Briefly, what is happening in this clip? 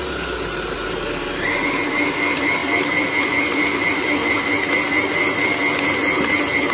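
KitchenAid tilt-head stand mixer running, its flat beater mixing eggs and sugar in the steel bowl: a steady motor whine and gear hum.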